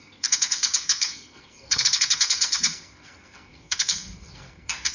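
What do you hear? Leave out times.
Eurasian tree sparrow giving rapid chattering rattles, burst after burst with short gaps.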